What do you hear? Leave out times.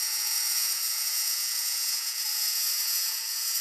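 Small handheld pen-style rotary engraving drill running with a steady high-pitched whine as its bit cuts a floral design into an alto saxophone's bell.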